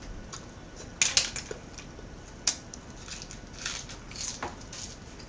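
Close-up eating sounds: short wet clicks and smacks of chewing and of fingers handling food at the mouth. There is a louder cluster about a second in, a single sharp click near the middle, and a few more smacks near the end.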